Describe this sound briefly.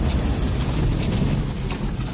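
Shuttle van riding down a narrow, cracked mountain road, heard from inside the cab: a steady low rumble of engine and tyres with scattered light clicks and rattles.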